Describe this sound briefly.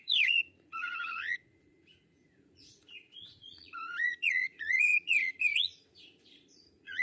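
Oriental magpie-robin (kacer) singing loudly in about eight bursts of fast, varied whistled and warbling phrases.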